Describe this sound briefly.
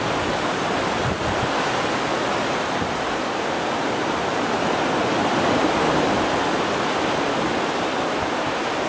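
River rushing steadily.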